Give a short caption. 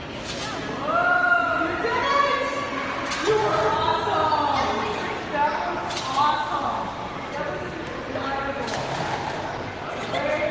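Indistinct voices talking in a large, echoing indoor hall.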